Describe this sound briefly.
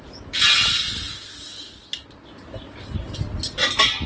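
A metal spoon scraping and knocking against the inside of a pressure cooker as thick jackfruit curry is stirred. There are several scrapes.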